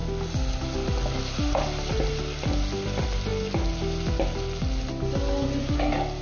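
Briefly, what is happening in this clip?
Blended fresh tomato poured into a pan of onions and garlic frying in butter and olive oil.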